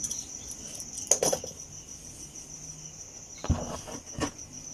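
A cricket chirring steadily in the background, with a few short knocks and rustles of cloth being handled and laid out on a hard work surface.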